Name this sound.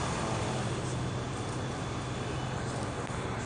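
street ambience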